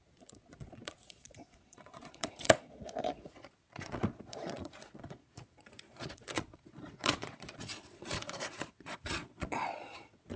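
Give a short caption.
Cardboard toy box and plastic packaging being handled and opened: irregular rustling, crinkling and tearing with sharp clicks and knocks.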